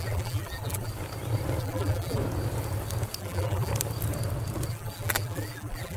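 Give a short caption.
Wood fire crackling in a fireplace: a steady low rumble of burning logs with scattered sharp crackles and occasional louder pops.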